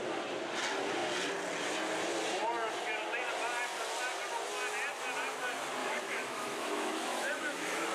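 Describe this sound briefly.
A pack of IMCA sport modified dirt-track race cars with V8 engines racing together, the many engines overlapping and rising and falling in pitch as the drivers lift and get back on the throttle through the turns.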